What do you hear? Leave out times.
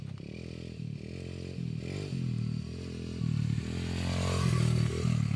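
Small children's dirt bike engine running, its pitch rising and falling as the throttle is worked.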